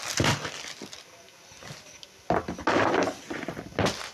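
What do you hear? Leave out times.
Plastic-wrapped suit-fabric packs and their boxes being handled: a few separate bursts of plastic crinkling and dull knocks as packs are picked up and set down.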